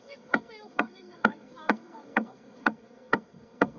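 Honeybee swarm buzzing as a steady hum, under a sharp, regular tick about twice a second.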